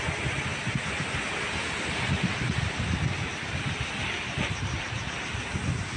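Wind buffeting the microphone in gusts, over a steady hiss of surf washing onto a rocky shore.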